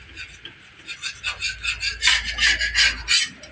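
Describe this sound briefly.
Stainless steel plates and a steel tumbler clinking and scraping on and off, with food being picked up by hand from a steel plate.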